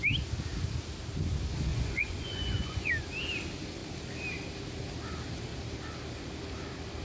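Two sharp rising whistles in quick succession, then a shorter one and a longer high whistle that falls away in pitch, with fainter whistles trailing off after.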